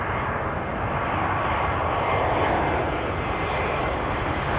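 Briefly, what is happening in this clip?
Jet engines of a Wizz Air Airbus A320-family airliner on landing approach, with the gear down, growing steadily louder as the plane nears, with a faint steady whine over the engine noise.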